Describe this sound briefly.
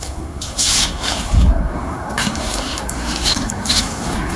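180-grit sandpaper rubbed by hand over a metal watch bracelet and clasp: quick back-and-forth scraping strokes. It starts quietly with a few handling clicks.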